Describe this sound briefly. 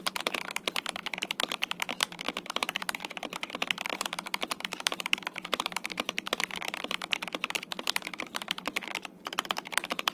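Typing on an Epomaker TH66 mechanical keyboard fitted with factory-lubed Gateron Pro Brown tactile switches.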